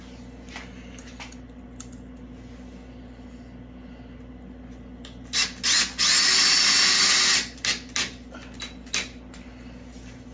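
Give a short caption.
Cordless drill driving a flathead wood screw through the hinge into the dowel-plugged screw hole.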